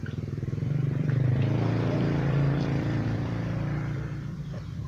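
A motor vehicle's engine running steadily, swelling louder from about a second in and easing off toward the end.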